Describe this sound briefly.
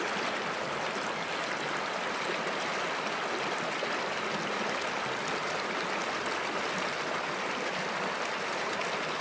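Stream water rushing and splashing over rocks, a steady rush with no let-up.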